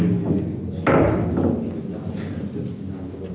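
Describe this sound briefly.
Boccette balls clacking sharply against each other on a billiard table as they are rolled by hand.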